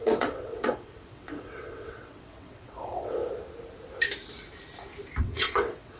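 Mostly near silence, broken by a few faint clicks and knocks of an aluminium beer can and a stemmed glass being handled as the last of a can of stout is poured. The sharpest click comes about a third of a second in, and a low knock follows near the end.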